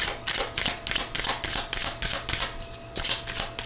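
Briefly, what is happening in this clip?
A deck of oracle cards being shuffled by hand.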